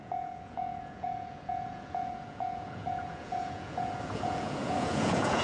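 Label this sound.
level crossing, train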